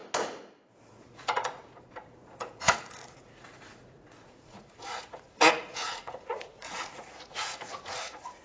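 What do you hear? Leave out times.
A hammer drives a twist extractor socket onto a heat-softened broken subframe bolt stud.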